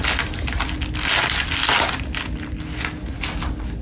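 Crinkling and rustling handling noise, as of plastic or paper being handled. It comes in short irregular crackles, with a louder spell around the middle.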